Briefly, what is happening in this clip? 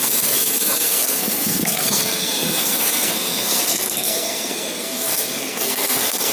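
Steady high hiss of outdoor background noise, with a few faint clicks and rustles.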